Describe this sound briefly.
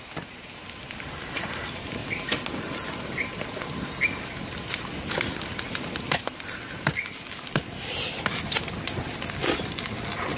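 Several sharp cracks of dry sticks being broken and handled while building a wood cooking fire.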